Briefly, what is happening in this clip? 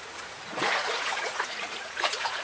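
Water splashing and sloshing as a person crouches down to the shoulders in icy lake water and moves about in it.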